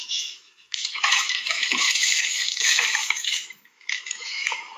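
Clinking and scraping of small hard objects handled close to the microphone: a dense run of it from about a second in, lasting some two and a half seconds, and a shorter burst near the end.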